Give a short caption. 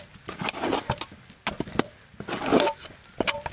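Metal spoons stirring and scraping in metal cooking pots of thick curry and mashed tapioca.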